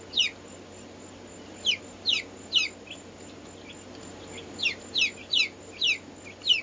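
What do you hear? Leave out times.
Black Marans chicks peeping.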